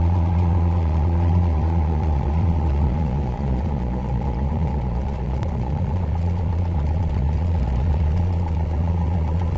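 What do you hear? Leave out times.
Piper Warrior's four-cylinder Lycoming engine and propeller heard from inside the cabin. It runs at a steady low power.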